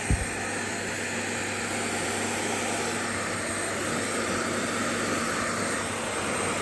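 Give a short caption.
Hand-held hair dryer running steadily, a motor hum with rushing air, blowing on a puppy's wet fur.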